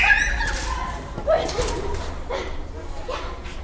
Court-St.-Étienne, Belgique - La cour de récréation
Children playing in a school. It's the "college St-Etienne" and they are playing something like football.